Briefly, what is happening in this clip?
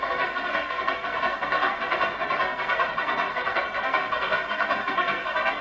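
HO scale model train running along layout track.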